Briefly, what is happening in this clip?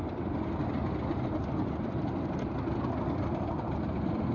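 Snowplough train hauled by two Class 37 diesel locomotives passing at speed, engines and wheels on the rails making a steady loud noise that starts abruptly.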